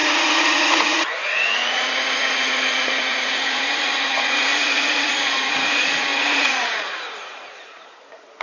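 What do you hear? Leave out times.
Electric hand mixer running steadily as its beaters work mashed sweet potato and flour in a plastic bowl, with a steady motor whine.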